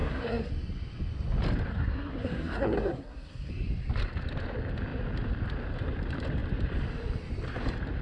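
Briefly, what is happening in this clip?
Mountain bike descending a rough dirt downhill trail: a constant rattle and rumble of the tyres and bike over dirt and rocks, with wind on the microphone.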